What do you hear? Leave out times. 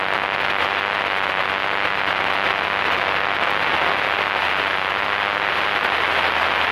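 Steady hiss on the Cessna 172 Skyhawk's cockpit radio and intercom audio, with a faint steady low hum from the engine and propeller underneath.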